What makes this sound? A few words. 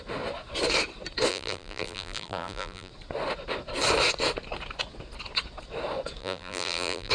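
noodle slurping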